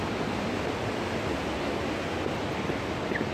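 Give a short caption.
Steady rushing of falling water from a waterfall, with a few faint taps over it.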